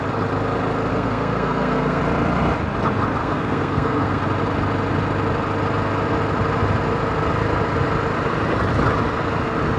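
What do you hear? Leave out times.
Honda XRE 300's single-cylinder engine with its stock exhaust, heard from the rider's seat while riding.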